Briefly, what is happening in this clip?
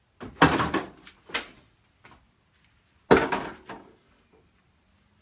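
Loud knocks and clatter as gear is handled inside an empty metal cargo van.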